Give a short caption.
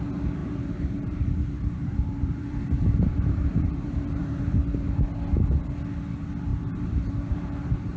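John Deere combine harvesting wheat: a steady drone of its engine and threshing machinery with one constant hum.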